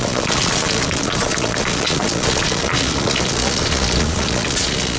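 Kimchi stew simmering in a ceramic pot, bubbling with small irregular pops.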